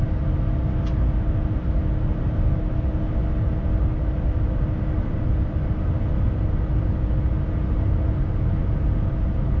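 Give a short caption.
Steady cockpit noise of a Bombardier Challenger 350 business jet on approach: a constant low rush of airflow and engines with a steady multi-tone hum.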